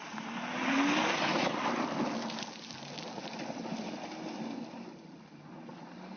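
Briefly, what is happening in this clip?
BMW E46's 2.8-litre straight-six revving up and falling back over and over as the car drifts on gravel, with the tyres spinning on loose stones.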